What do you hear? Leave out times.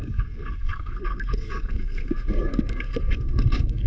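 Muffled, rumbling sound of a camera's microphone underwater in shallow water, with irregular knocks and thumps as the net and the men move nearby.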